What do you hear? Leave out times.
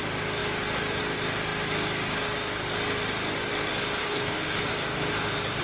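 Garden shredder running steadily with an even hum, chewing up cannabis plants fed into its hopper.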